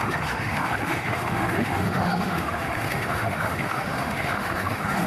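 Fountain water falling in a thin stream and splashing steadily into a pond, with faint distant voices and a few short, high, faint whistles.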